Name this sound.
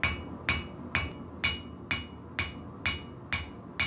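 hammer on anvil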